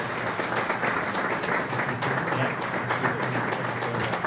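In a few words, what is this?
applause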